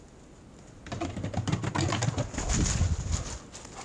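Footsteps on a wooden plank bridge and through dry fallen leaves, a quick run of crunches and knocks with camera-handling rustle, starting about a second in.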